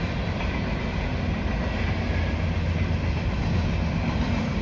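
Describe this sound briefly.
Union Pacific freight train passing behind GE diesel locomotives.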